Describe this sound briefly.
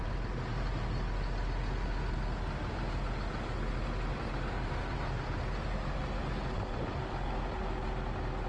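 Heavy vehicle engine running steadily at an even pitch, with a low hum.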